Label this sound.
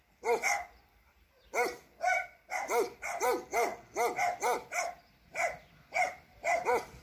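dog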